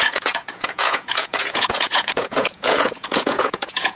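Metal hair clips clicking and clattering as they are dropped into the compartments of a clear plastic drawer organiser, with many quick, irregular clicks.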